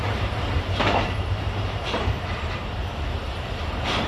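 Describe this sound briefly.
Passenger train pulling slowly out of a station, heard from on board.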